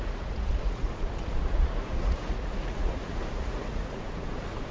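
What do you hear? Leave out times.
Waves breaking and surf churning in a rough inlet, with heavy wind buffeting the microphone and a boat's outboard engine running underneath.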